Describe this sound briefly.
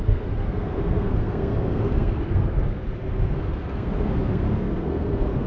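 Wind and sea noise aboard a sailing yacht under way in rough water.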